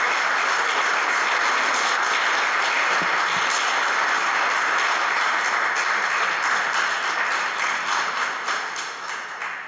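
Audience applauding steadily, the clapping dying away over the last few seconds.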